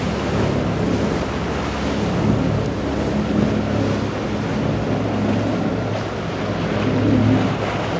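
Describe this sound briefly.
Cabin cruiser running through rough inlet chop: a steady low engine hum under the rush of waves and spray off the hull.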